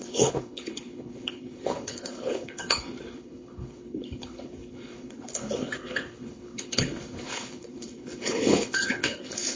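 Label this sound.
spoon and bowl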